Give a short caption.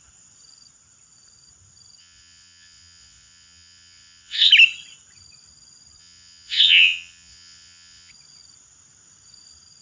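Sooty-headed bulbuls calling.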